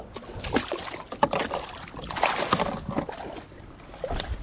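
Short, irregular splashes and slaps at the water's surface: fish busting shad in a striper and bass boil.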